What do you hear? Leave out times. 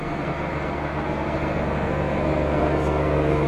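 Semi truck cab noise at highway speed: a steady road and engine drone.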